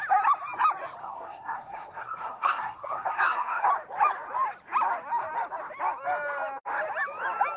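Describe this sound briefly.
A team of Alaskan huskies in harness yipping, barking and whining all at once in a continuous, overlapping clamor.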